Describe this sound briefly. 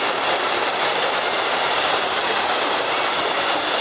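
Postojna Cave's mini-train running along its track: a steady rumble and rattle of the moving cars, with a faint high whine over it.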